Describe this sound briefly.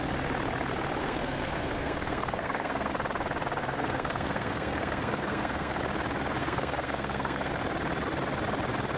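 Helicopter running steadily overhead: a dense, even rush of rotor and engine noise with a low hum and a faint high whine, unchanging throughout.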